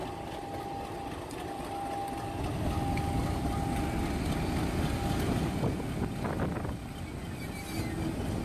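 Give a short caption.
British Rail Class 50 diesel locomotive 50 015.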